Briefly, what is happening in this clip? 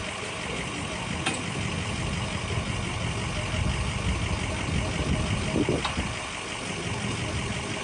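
A vehicle engine idling steadily, with a few knocks as the wheel dollies are handled.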